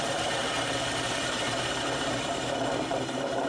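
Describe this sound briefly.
Wood lathe spinning a rippled sycamore blank while a scraper cuts across its face: a steady scraping cut over the lathe's running hum.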